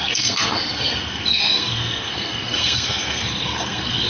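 A steel ladle clinks twice against the rim of an aluminium pressure cooker as the stirring of the rice ends, then a faint background with a few short bird chirps.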